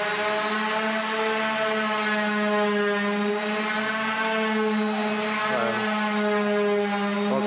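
A woodworking power tool's electric motor running steadily, a constant, unchanging whine.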